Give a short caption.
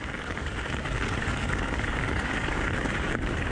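Mountain bike tyres rolling over a wet, muddy and stony forest track, with small rattles and knocks from the bike.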